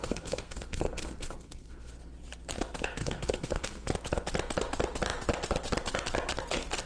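A deck of tarot cards being shuffled by hand: a continuous run of quick, irregular card clicks and flicks.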